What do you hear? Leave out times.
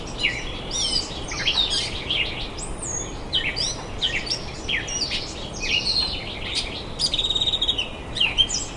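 Songbirds chirping and singing, many short, quick calls overlapping continuously, over a steady background hiss.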